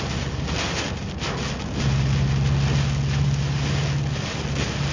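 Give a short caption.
Heavy downpour beating on the roof and windshield of a Subaru Impreza, heard from inside the cabin as a loud, steady hiss, over a low hum from the moving car that comes and goes.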